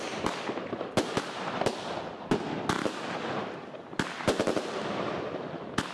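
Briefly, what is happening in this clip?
Aerial fireworks going off in rapid succession: a dense run of sharp bangs over continuous crackling.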